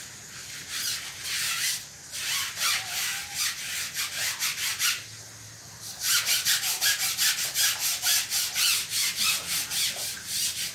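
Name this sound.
scrubbing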